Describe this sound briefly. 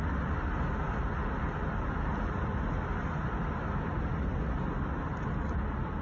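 Car driving on a city road: a steady rumble of tyre and engine noise, heaviest in the low end, with no break.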